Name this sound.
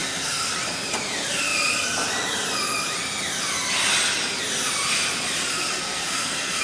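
wrench on bolt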